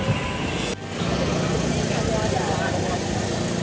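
Busy street-market crowd, many voices talking at once, with motor scooter engines running. The sound dips and changes abruptly about a second in, after which a steady low engine hum runs under the chatter.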